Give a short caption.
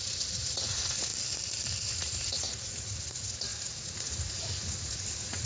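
Snake gourd rings sizzling steadily as they fry in oil in a black wok.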